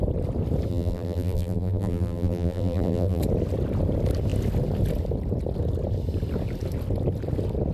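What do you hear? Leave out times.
Wind buffeting a phone microphone mounted on a kayak, a steady loud low rumble, with water splashing and slapping against the kayak's hull as it crosses choppy harbour waves.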